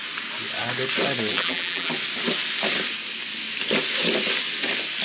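Stir-fry of young jackfruit, chili and anchovies sizzling steadily in plenty of oil while being stirred.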